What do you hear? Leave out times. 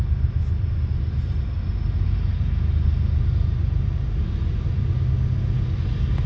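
Steady low rumble of approaching GE diesel locomotives, growing slowly louder as they draw nearer.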